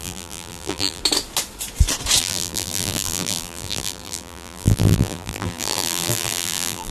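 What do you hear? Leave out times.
Handling of a large cardboard TV box while its plastic packing strap is worked at with a cutter: scattered clicks, snips and scrapes.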